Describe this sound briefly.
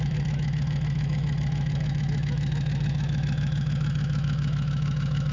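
Rat rod pickup's engine idling steadily through open, unmuffled headers.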